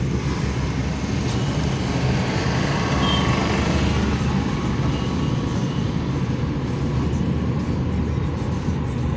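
Steady road and engine noise inside the cabin of a moving Suzuki car, heard from the back seat.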